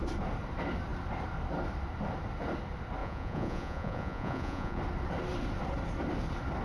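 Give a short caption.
Interior of a moving electric passenger train: wheels clattering over the rail joints.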